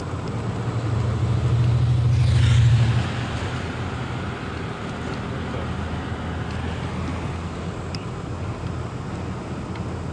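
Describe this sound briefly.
Engine and road noise heard inside a moving car's cabin.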